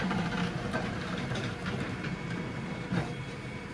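JCB 3DX backhoe loader's diesel engine running steadily under load while the backhoe digs, with scattered knocks and scrapes as the bucket works through soil and stones.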